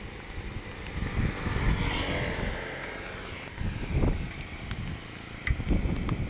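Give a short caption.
Traffic passing on a rain-soaked road.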